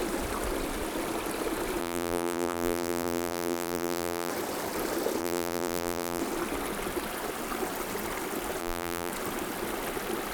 Soundscapes > Nature
Babbling Brook in Fern Canyon Redwoods
A babbling brook stream recorded in Fern Canoyn of the Redwoods on my Tascam D-05
Brook, Stream, Ambient, Natural, Water, Chill, ASMR, Foley, Redwoods, Rushing, Environment, Soothing, Current, Canoyn, Creek, Nature, Ambience